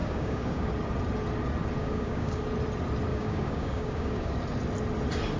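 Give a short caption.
Steady mechanical hum of kitchen ventilation, holding a few even tones, over fish fillets sizzling softly in butter in a stainless skillet.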